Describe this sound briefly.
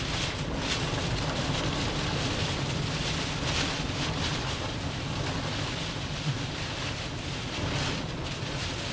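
Hurricane wind and driving rain buffeting a vehicle, heard from inside the cabin.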